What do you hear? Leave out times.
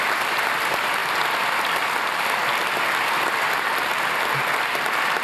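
Steady applause from a conference hall audience: dense, even clapping at a constant level.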